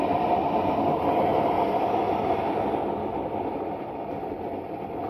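Homemade waste-oil stove running, its burner flame and blower fan making a steady rushing drone with a faint whine. The level dips a little about three and a half seconds in, then comes back up.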